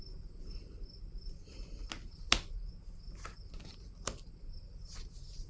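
Tarot or oracle cards being handled on a table: a handful of short sharp clicks and taps, the sharpest about two and a half seconds in. Under them runs a faint, steady, high-pitched whine.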